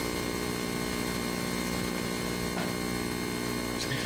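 Steady electrical mains hum in the meeting's microphone and recording system, with one faint tick about three seconds in.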